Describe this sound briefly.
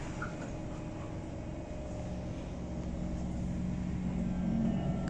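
SMRT C151 metro train pulling away from a station, heard from inside the car.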